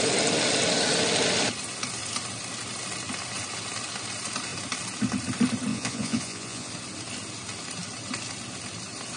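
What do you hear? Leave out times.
Diced chicken breast sizzling steadily in oil in a nonstick frying pan.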